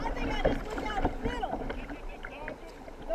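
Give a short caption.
Whitewater rapids rushing and splashing around a kayak, close on the bow, with paddle strokes slapping the water.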